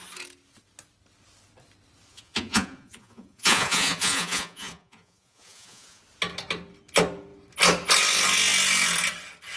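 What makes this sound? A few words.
impact wrench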